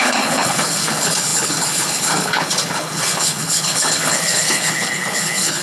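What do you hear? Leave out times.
Chicken stock poured into a large metal pot of bolognese sauce, with a spatula stirring and scraping against the pot and the sauce sizzling.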